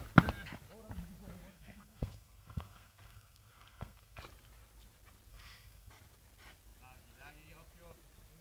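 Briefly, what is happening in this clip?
Football play on artificial turf: running footsteps and ball kicks.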